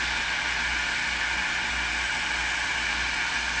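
Steady hiss of receiver static from a Galaxy DX-959 CB radio's speaker, with a low hum underneath.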